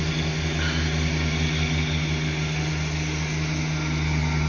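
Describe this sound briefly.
A motor vehicle's engine running steadily, a continuous low hum with traffic noise around it.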